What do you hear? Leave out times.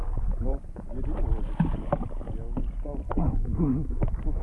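Wind and water rumbling on the microphone, with scattered knocks and splashes of water.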